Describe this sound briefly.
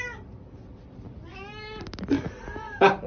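Domestic cat meowing loudly in long, drawn-out calls.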